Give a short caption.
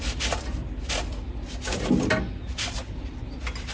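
A shop towel scrubbing over piston tops and cylinder bores in an engine block, cleaning off crud in a string of short, irregular rubbing strokes.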